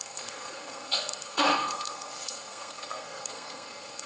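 Glowing embers of a wood fire ticking and crackling faintly, with one louder crack about one and a half seconds in and a few smaller pops around it.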